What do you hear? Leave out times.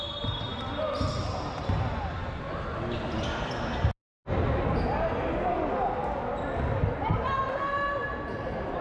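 Basketball game in a large gym: a ball bouncing repeatedly on the court amid the voices of players and spectators, echoing in the hall, with a few short high squeaks.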